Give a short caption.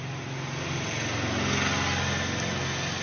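Engine hum of a passing motor vehicle over a steady traffic rumble.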